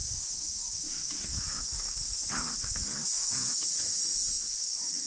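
Steady, shrill insect chorus droning without a break.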